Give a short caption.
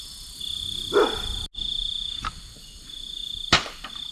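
Night chorus: insects trill high-pitched in long broken stretches, while frogs croak in short calls, often in quick runs of two to four.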